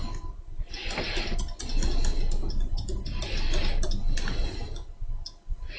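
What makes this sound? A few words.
computer mouse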